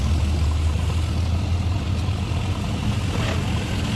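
Off-road jeep's engine running steadily with a low drone as the vehicle wades through floodwater, with the rush of water pushed aside by the wheels.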